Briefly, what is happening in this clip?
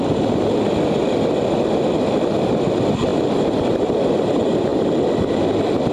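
Steady rush of wind over the microphone mixed with engine and road noise from a motorcycle riding at a constant pace.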